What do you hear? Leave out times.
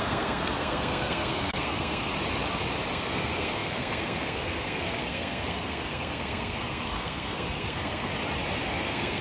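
Iguazu Falls' cascades and rapids: a steady, dense rush of falling water.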